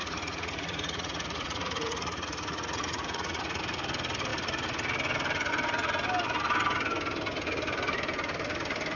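Diesel tractor engine running steadily with a knocking clatter, louder for a couple of seconds past the middle.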